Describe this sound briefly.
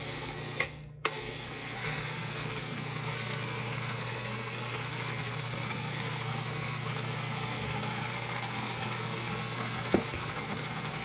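Old Cuisinart food processor motor running steadily as it chops cilantro, culantro, garlic and onion into sofrito.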